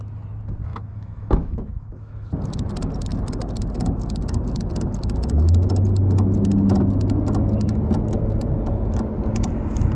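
Ratchet tie-down strap being cranked tight, a quick run of clicks from about two and a half seconds in until near the end, over a steady low hum.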